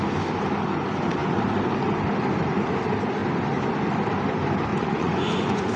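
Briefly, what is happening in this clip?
Steady background noise with no clear pitch or rhythm.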